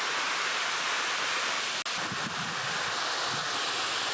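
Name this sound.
ambient noise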